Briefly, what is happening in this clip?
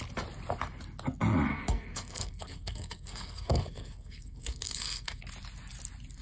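Plastic-and-card blister packaging of 357 button-cell batteries being picked at and torn open by gloved hands: scattered crackles, clicks and tearing.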